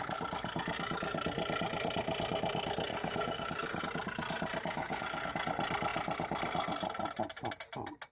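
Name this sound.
air compressor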